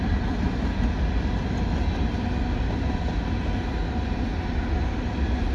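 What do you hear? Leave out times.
Freight cars of a mixed train (tank cars, covered hoppers, gondolas) rolling past: a continuous low rumble of steel wheels on rail, growing louder over the last part.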